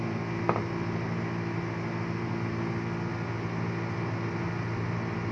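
Steady low electrical hum, with one short click about half a second in.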